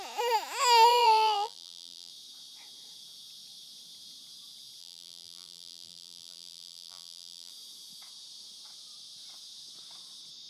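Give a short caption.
Steady high-pitched insect chorus, with a few short wavering calls that rise and fall in pitch.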